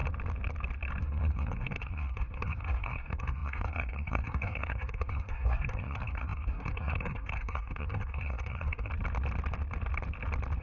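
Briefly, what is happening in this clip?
Mountain bike riding over a rough dirt trail, picked up by a handlebar-mounted camera: a steady deep wind rumble on the microphone with constant rattling and clicking from the bike and tyres over stones.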